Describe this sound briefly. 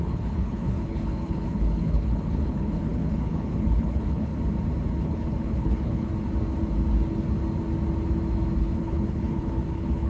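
Cabin noise of a Boeing 737-800 taxiing, its CFM56-7B engines running at low thrust.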